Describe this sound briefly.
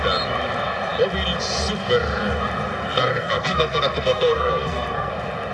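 Football stadium crowd noise: a steady murmur of many voices with scattered individual shouts.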